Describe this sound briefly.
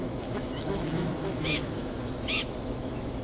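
Honey bees buzzing around wooden hives: a steady low hum, with single bees droning past, their pitch wavering up and down.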